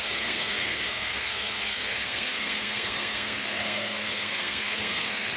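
Electric upholstery sprayer running, a steady hiss of spray over a constant motor hum.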